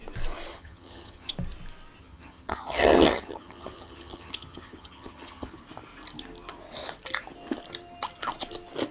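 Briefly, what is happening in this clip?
Close-miked eating sounds: chewing and wet mouth smacks, with fingers squishing and mixing rice and dal in a bowl.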